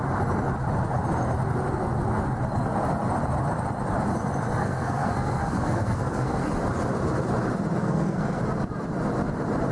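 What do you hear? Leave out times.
Riding in an open passenger coach of a narrow-gauge park railway: a steady rumble of the coach's wheels running on the rails.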